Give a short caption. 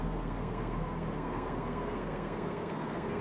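Class 168 diesel multiple unit pulling away from the platform, its underfloor diesel engines working under power as it accelerates past.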